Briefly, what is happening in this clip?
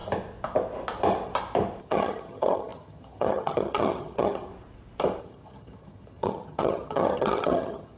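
A metal spoon scraping and knocking inside a plastic blender cup, digging out thick blended paste.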